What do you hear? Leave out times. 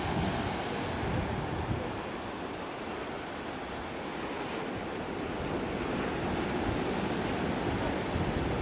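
Sea surf breaking and washing over a rocky boulder shore, with wind buffeting the microphone in gusts.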